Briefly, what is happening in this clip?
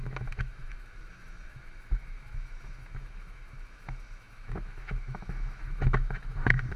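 Microphone handling noise from a phone being held and moved.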